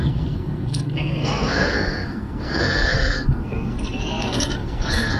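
A man breathing close to the microphone: a few soft breaths in and out, about one a second.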